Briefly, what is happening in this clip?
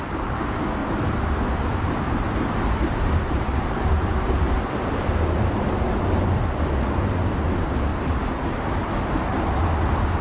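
Steam locomotive Granite Rock No. 10, a 0-6-0 saddle tank, approaching out of sight: a steady low rumble.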